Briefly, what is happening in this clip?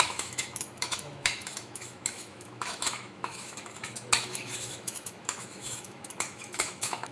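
Steel spoon clinking and scraping against bowls as ground spice paste is scooped into ground chana dal batter and mixed in: irregular clinks and scrapes, a few of them sharper knocks.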